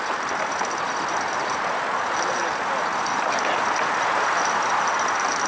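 Steady hiss of riding a bicycle amid passing road traffic, with a few short sounds about halfway through.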